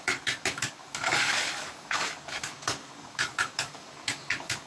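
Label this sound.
knocking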